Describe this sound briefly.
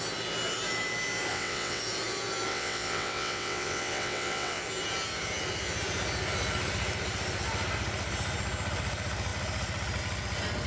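An engine running steadily.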